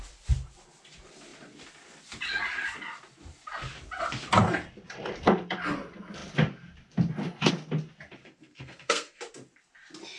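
Household handling noise: two thumps at the start, then rustling of bedding and bags, mixed with a run of short cries.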